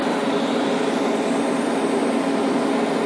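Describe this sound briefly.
A TIG welder running on DC electrode positive for aluminum gives a steady drone with hiss and a low hum.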